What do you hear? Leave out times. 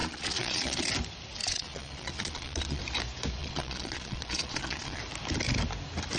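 Packing tape being pulled and torn off a cardboard shipping box while the box is handled, in irregular rustles, rips and sharp clicks with dull knocks in between.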